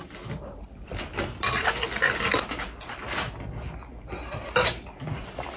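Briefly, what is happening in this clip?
Eating at a table: chopsticks and tableware clinking and knocking now and then, with short noisy eating and drinking sounds between.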